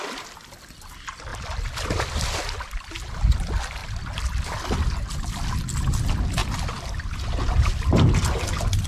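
Water lapping and sloshing around a small aluminium boat, with gusting wind rumble on the microphone and scattered small clicks and knocks.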